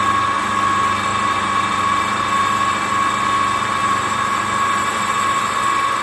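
Sieg SX2.7 bench mill running, its 3/4-inch end mill cutting an aluminium bar as the table is fed by hand. It makes a steady whine with a low hum under it.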